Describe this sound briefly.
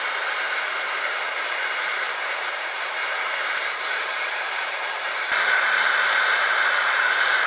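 Handheld gas torch hissing steadily while soldering a steel fuel tank.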